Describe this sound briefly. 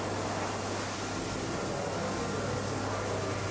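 Electric hand dryer blowing.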